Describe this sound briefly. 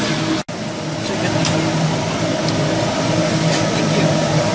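Vegetables sizzling on a hot teppanyaki griddle over a steady hum and rush of restaurant ventilation, with a few faint light clicks.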